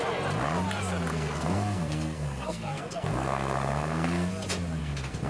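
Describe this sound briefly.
A rally car's engine revving hard on a closed stage, the revs climbing and dropping again and again as it changes gear and lifts off for corners.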